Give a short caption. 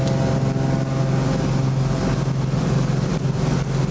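Cessna 206's six-cylinder piston engine and propeller running steadily at takeoff power through the takeoff and climb-out, heard from inside the cabin.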